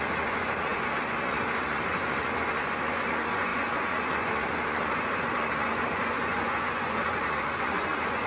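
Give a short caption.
Motor grader's diesel engine running steadily under load as the machine works a ditch, heard from inside the cab.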